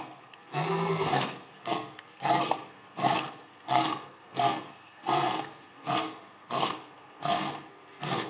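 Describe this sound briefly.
Male lion roaring.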